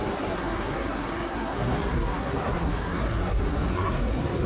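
Heavy rain pouring down steadily, with a low rumble of thunder swelling in about two seconds in.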